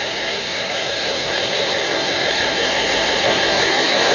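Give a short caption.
AstroAI 12V portable tire inflator's electric compressor running steadily under load while inflating a car tire.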